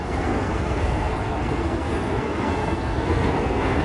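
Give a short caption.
Autorack cars of a CSX freight train rolling past: a steady, continuous rumble of steel wheels on rail, with occasional faint clicks.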